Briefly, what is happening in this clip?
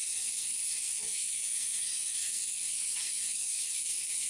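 Shrimp and garlic sizzling in butter in a frying pan over low heat, a steady high hiss, with a few short knocks and scrapes of a spatula against the pan.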